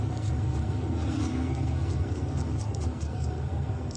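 A steady low hum, with a few faint light ticks and scratches as a soldering iron tip is drawn across the connector pads of a phone circuit board.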